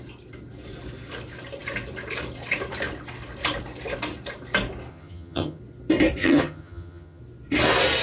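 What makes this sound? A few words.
kitchenware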